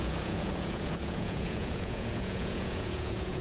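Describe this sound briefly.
Racing kart's engine at full race pace, heard from the driver's seat, its pitch rising and falling as the driver accelerates and lifts through the corners.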